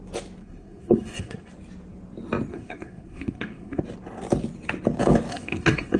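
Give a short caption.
A carving gouge cutting into hard wild cherry wood.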